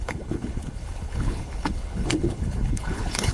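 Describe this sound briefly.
Wind buffeting the microphone over open sea, with the rush of water around a boat.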